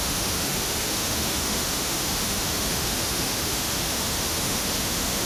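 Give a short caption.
Steady pink-noise test signal from a loudspeaker, picked up by an Audix OM7 dynamic microphone.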